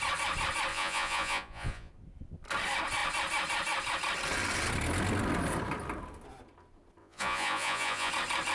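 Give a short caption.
Kubota M5700 tractor's five-cylinder diesel engine being cranked by its starter in about five separate bursts as fuel is drawn back into the lines after a lift pump change.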